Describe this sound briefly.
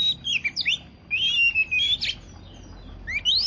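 Oriental magpie-robin (kacer) singing loudly.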